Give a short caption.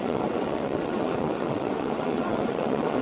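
Steam-hauled passenger train running through a tunnel, heard from the carriage window: a steady rushing rumble of wheels and air.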